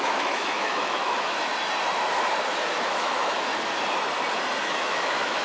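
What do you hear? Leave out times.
Florida East Coast Railway freight cars rolling past at steady speed: a continuous rumble and clatter of steel wheels on rail.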